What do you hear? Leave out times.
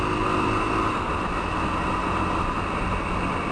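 Motorcycle riding at steady speed: constant wind and road rush over the bike's camera microphone.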